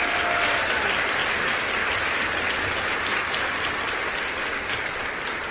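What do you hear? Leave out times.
A crowd applauding.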